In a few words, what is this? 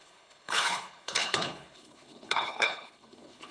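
cleaver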